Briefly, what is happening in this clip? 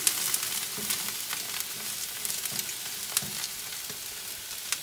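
Cauliflower florets sizzling in oil on a hot foil-lined oven tray while they are turned with metal tongs, with scattered clicks and clanks of tongs against tray and rack.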